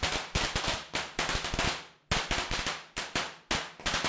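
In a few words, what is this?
firecracker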